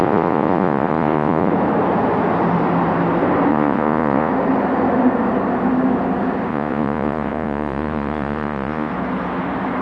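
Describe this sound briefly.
Steady vehicle noise with a low hum.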